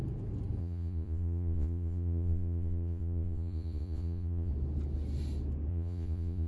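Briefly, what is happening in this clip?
2003 Subaru Impreza WRX STI's turbocharged flat-four engine running at a steady speed.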